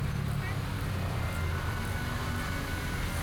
內湖區湖濱里, Taipei City - Sitting in the park
Sitting in the park, Traffic Sound, Construction noise
Binaural recordings